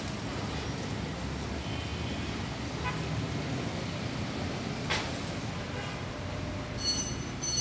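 Steady road-traffic noise with faint horns. Near the end a vehicle horn gives two loud, high-pitched toots, the second longer. A single short knock comes a little after the middle.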